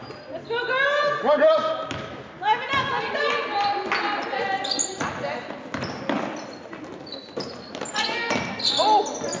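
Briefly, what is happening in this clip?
Basketball bouncing on a hardwood gym floor, with many sharp knocks through the game play. Players and spectators call out almost continuously, and everything echoes in the large gym.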